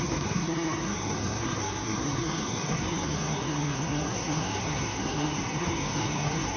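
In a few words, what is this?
asphalt paver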